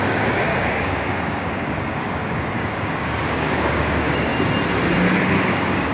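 Steady outdoor background noise, a low even rush with no distinct event, with a faint low hum briefly about five seconds in.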